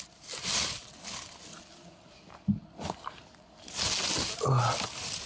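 Rustling and crackling of dry leaves and low undergrowth on a forest floor as someone moves and handles plants, in two bursts about a second in and near the end, with a few small snaps between. A brief low grunt-like voice sound comes near the end.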